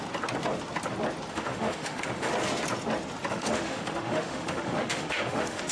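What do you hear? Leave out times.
Forging-shop machinery running, with dense, irregular metallic clatter and knocks as hot steel shovel blanks are pressed in the dies and handled with tongs.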